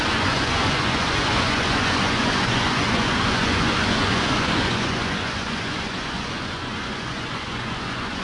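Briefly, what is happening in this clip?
Floodwater rushing down a street.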